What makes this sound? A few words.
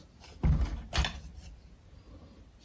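clock bezel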